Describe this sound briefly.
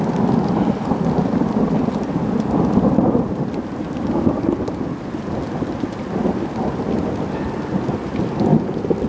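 Thunderstorm: rain falling under a continuous low rumble of thunder.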